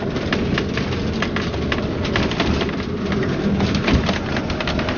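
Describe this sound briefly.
Motorhome driving slowly, heard from inside the cab: a steady engine and road hum with frequent small clicks and ticks running through it.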